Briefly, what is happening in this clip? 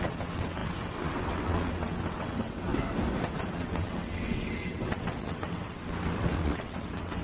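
CSX freight cars rolling past close by, with a continuous rumble and the wheels clicking and clattering over the rails.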